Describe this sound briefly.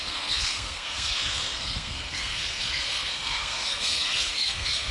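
A huge flock of rose-ringed parakeets calling all at once: a dense, unbroken din of shrill squawks, with a low rumble underneath.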